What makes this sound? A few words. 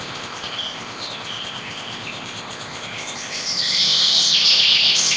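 birds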